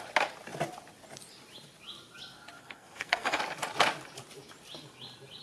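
Knocks and rustling as small monkeys handle a plastic toy dump truck, with a few short high chirps between.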